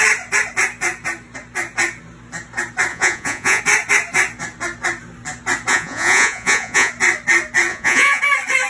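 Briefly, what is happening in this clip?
Hand-blown duck call sounding in a contest-style calling routine.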